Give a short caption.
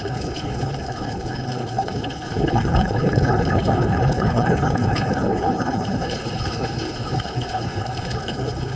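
Muffled steady hum of a boat engine with water noise around it, as heard by an underwater camera.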